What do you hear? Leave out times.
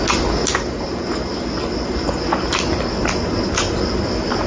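Close-miked chewing of a mouthful of spicy chicken heart, liver and gizzard curry with rice.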